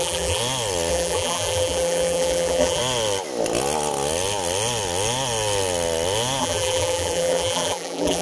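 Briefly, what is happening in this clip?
STIHL 070 two-stroke chainsaw at full throttle, ripping lengthwise along a coconut log. Its engine pitch wavers up and down continuously as the chain loads and frees in the cut.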